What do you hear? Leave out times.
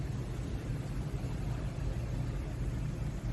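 Scania P truck's diesel engine idling steadily with a low, even rumble.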